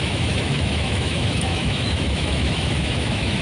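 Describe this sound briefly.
Wind rumbling on the microphone over a steady outdoor hiss, with no distinct events.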